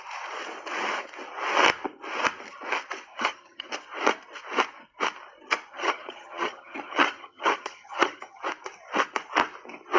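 Close-miked chewing of a mouthful of frozen squeaky shaved ice: a dense crunch at first, then a long run of short, sharp crunches, several a second, as the ice is bitten down.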